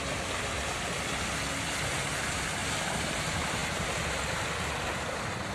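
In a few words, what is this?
vehicle splashing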